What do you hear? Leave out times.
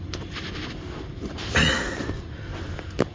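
Steel tire pry bars clicking and knocking against a mower wheel rim while a stiff, cold tire bead is levered off.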